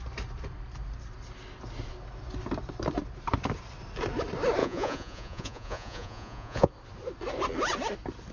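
A zipper on a bag pulled in two strokes, about 4.1 and 7.5 seconds in, among clicks and knocks of handling, with a sharp click just before the second stroke. A steady low hum runs underneath.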